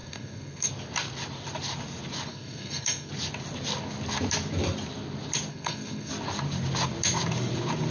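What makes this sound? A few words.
camera knob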